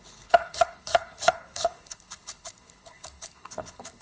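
Chef's knife chopping an onion half on a wooden cutting board: a run of sharp knocks of the blade against the board, about three a second, then lighter and quicker taps in the second half.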